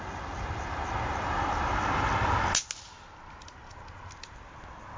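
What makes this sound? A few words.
air rifle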